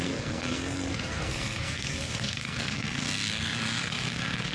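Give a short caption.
Classic motocross bikes racing, several engines running at once and revving up and down, with the pitch rising and falling as bikes accelerate and shut off.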